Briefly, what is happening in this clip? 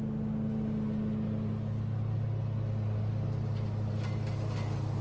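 Bad Boy ZT Elite zero-turn mower's engine running steadily at one constant pitch while it mows.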